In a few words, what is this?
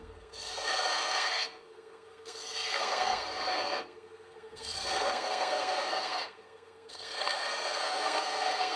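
wood lathe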